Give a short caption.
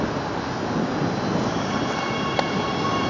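Adelaide Metro 4000-class electric train running along the track, a steady rumble of wheels on rail that slowly grows louder.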